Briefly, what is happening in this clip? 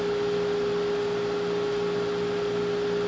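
A bandsaw runs with a steady hum while its blade cuts through two stacked plywood pieces along a curved line. The cutting noise comes and goes in three stretches as the work is fed and turned, with a single click in the quieter middle part.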